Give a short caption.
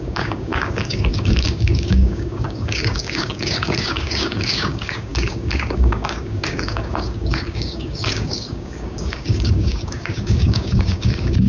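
Toy poodle eating a dog cake out of a plastic cup: irregular biting and chewing sounds.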